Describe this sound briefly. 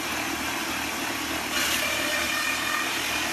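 Epiroc tunnel drill rig at work: a steady, loud machine drone with the boom's rock drill grinding into the rock face.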